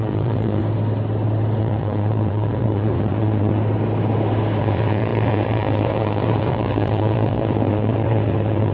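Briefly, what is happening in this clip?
Helicopter hovering: a steady rotor and engine noise with a constant low hum.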